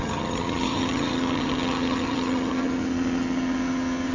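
Delonghi Dedica's vibratory pump buzzing steadily while running through a hardware-store light dimmer, with water hissing out of the group head's shower screen. The buzz gets louder about a second in and then holds.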